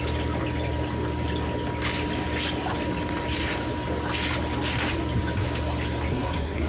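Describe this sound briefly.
Aquarium water trickling and dripping, with small irregular splashes, over a steady faint hum.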